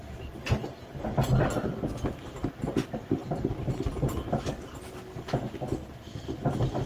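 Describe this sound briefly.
Hands working soft clay and rolling a clay coil on a wooden table: irregular soft thumps, taps and rubbing.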